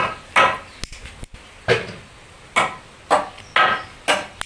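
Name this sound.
knocking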